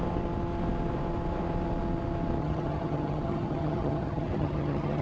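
Honda sport motorcycle cruising at steady highway speed: a steady engine drone under heavy wind rush on the microphone, the engine note dipping slightly about four seconds in.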